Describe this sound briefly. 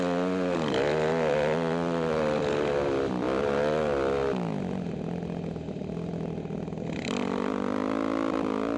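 Dirt bike engine under load on a climb, its pitch rising and falling again and again with the throttle.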